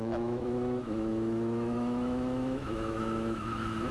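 Kawasaki Z900's inline-four engine running while the motorcycle is ridden, its note stepping up in pitch about a second in, then dropping back twice and rising again near the end.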